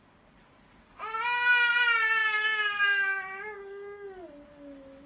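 A young child's voice in one long, loud, drawn-out call, its pitch slowly falling and then dropping lower near the end before it stops.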